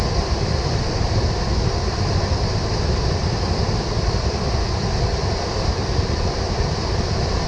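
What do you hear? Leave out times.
Steady rumble and hiss inside a Boeing 777 flight deck while taxiing, heaviest in the low end, with no distinct events.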